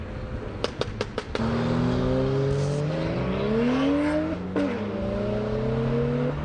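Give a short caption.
Exhaust of a burble-tuned BMW 335i turbocharged straight-six popping and crackling on overrun.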